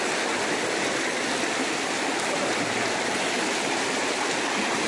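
Shallow river flowing over stones: steady, even running-water sound.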